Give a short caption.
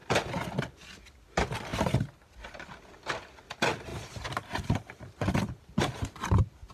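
Blister-carded toy cars and a cardboard shipping box being handled: irregular crinkles, knocks and scrapes of plastic packaging and cardboard.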